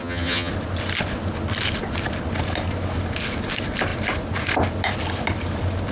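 A spoon tossing lettuce and torn laver in a ceramic bowl: crisp leaf rustles with sharp clicks of the spoon against the bowl. The loudest clicks come twice, close together, a little before the end.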